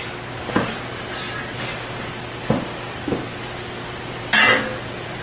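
Black painted metal drum-sander stand parts being handled: a few soft taps and knocks, then one louder short knock about four and a half seconds in, over a faint steady hum.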